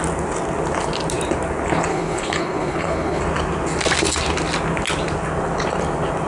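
A person chewing a mouthful of soft sub sandwich: faint mouth clicks and smacks, with a short louder crackle about three and a half seconds in.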